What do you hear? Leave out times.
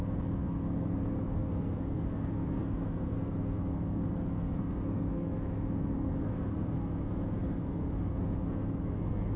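Engine running at a constant speed, giving a loud, steady drone with a fixed pitch.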